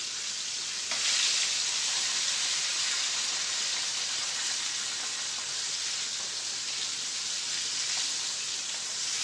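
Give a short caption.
Pieces of banga mary fish frying in hot oil in a pan: a steady sizzle as the pieces are turned over with metal tongs.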